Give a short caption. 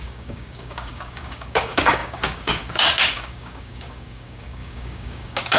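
Strawberries dropped by hand into a countertop blender jar with faint soft knocks.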